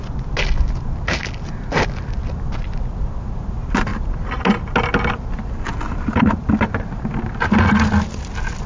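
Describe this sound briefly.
A low rumbling noise with scattered clicks, knocks and crackle at irregular intervals, and one sharp crack.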